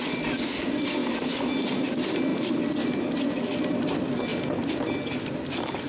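Little Engines 2-6-0 live steam locomotive, 7.5-inch gauge, chuffing along in a steady beat of exhaust puffs over the rumble of its wheels on the track, with a few sharp clicks near the end.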